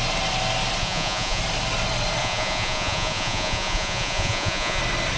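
RV rear slide-out motor running steadily as the bedroom slide-out extends: an even low hum with a faint higher whine.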